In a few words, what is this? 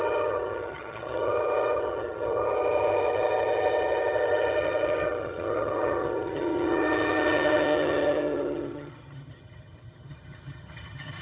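train horn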